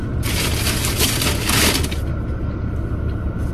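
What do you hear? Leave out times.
Steady low hum inside a parked car's cabin.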